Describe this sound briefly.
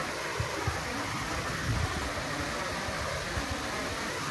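Steady rush of a 60-foot waterfall falling into a deep, narrow rock gorge, heard from a distance as an even hiss of water.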